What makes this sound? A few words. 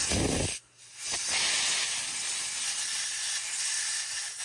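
spray can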